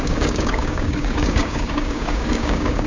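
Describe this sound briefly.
Transition mountain bike descending rough dirt singletrack at speed: tyres rumbling over dirt and roots, with frequent knocks and rattles from the chain and frame over bumps. Wind buffets the action camera's microphone with a steady low rumble.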